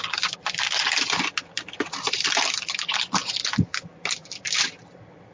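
Thin translucent paper sheet rustling and crinkling as it is lifted and folded over a journal page: a dense run of crackles that lasts about five seconds and stops near the end.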